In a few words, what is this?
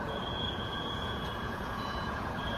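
street noise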